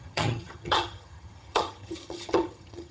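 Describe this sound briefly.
Glass bottles clinking and knocking against each other and the countertop as they are handled and set down.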